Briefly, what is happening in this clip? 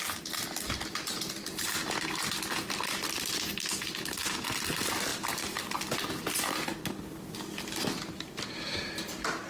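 Panini Prizm football card pack torn open by hand, its plastic wrapper crinkling and crackling irregularly.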